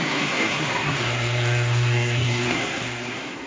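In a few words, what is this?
garage door opener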